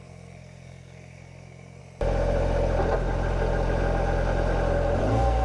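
Kubota BX subcompact tractor's three-cylinder diesel running steadily with its rear-mounted 52-inch chain-drive rotary tiller working the soil. It is faint at first, then abruptly much louder about two seconds in. The engine pitch steps up slightly near the end.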